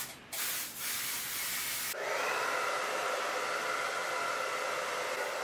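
Aerosol hair spray hissing in a couple of short bursts, then one longer spray of about a second and a half. About two seconds in, a hand-held hair dryer switches on and runs steadily, a rushing blow with a steady whine.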